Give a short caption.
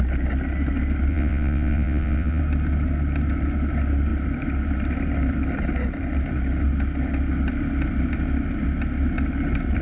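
ATV engine running steadily while riding along a dirt forest trail, heard from the machine itself, with a heavy low rumble throughout.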